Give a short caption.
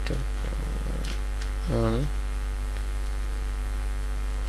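Steady electrical mains hum on the recording, with a few faint computer-keyboard key clicks as code is typed.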